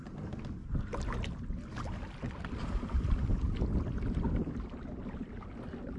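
Low rumbling wind and water noise around a fishing kayak on open water, swelling a little about two and a half to three and a half seconds in, with a few faint knocks.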